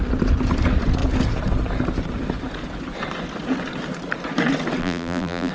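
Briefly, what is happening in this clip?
Mountain bike ridden over a rocky, rooty trail: wind rumbling on the camera microphone, with scattered clicks and knocks of the bike rattling over rocks.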